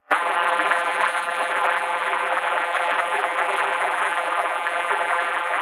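Steady rushing and washing of sea water against shore rocks, starting suddenly about a third of a second in.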